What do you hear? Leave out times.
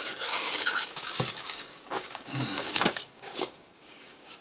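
Steel guitar strings being handled and threaded through a Telecaster-style body and bridge.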